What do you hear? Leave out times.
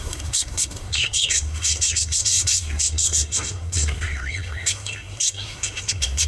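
Budgerigars chirping and chattering in short high bursts over a steady low hum, with quick clicking mixed in.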